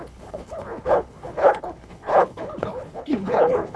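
Dog barking: a run of loud barks about a second apart, with softer, shorter yelps between them.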